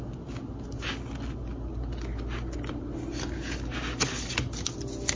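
Paper banknotes rustling and sliding into a clear plastic binder pocket, with small clicks from handling the binder and a couple of sharper taps near the end.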